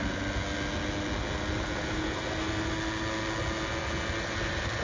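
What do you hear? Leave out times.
Modified Suzuki motorcycle's engine running under way.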